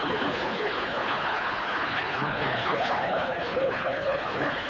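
Studio audience and cast laughing together, a steady wash of many people's laughter with a few single laughs standing out.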